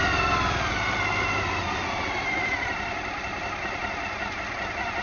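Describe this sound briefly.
Suzuki V-Strom DL1000's V-twin engine running under way on a gravel track. Its pitch holds steady.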